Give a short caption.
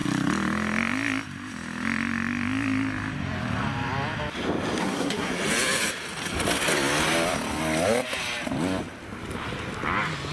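Enduro dirt bike engines revving hard on rocky trail sections, their pitch rising and falling over and over as the riders work the throttle, with short drops between bursts.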